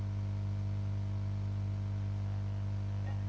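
Steady low electrical mains hum with faint even overtones, unchanging throughout.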